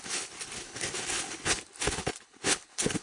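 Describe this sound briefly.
Repeated impacts and friction on a soft sheet: irregular sharp hits, some much louder than others, with stretches of rubbing and scraping between them.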